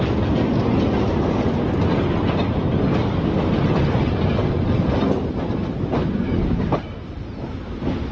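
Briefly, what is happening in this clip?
Train running along the line, its wheels clattering over the rail joints.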